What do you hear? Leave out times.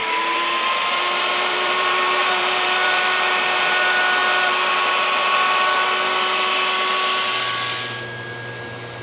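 A woodworking power tool spins up with a rising whine and runs through a groove cut in a small piece.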